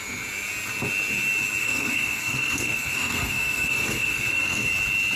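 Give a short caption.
Electric hand mixer running steadily at its lowest speed with a high, even whine, beating softened butter and icing sugar in a glass bowl.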